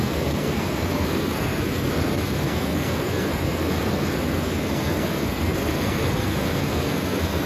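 Steady rush of a small waterfall spilling over a rock ledge into a pool.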